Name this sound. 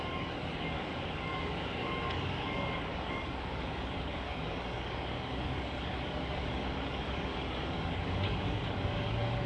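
backup alarm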